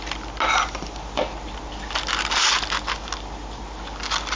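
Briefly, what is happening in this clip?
Crinkling and rustling of Ferrero Rocher packaging: the clear plastic box being opened and the foil-wrapped chocolates handled, in irregular bursts with a few sharp clicks.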